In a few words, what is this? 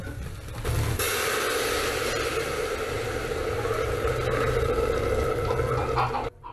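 pouring water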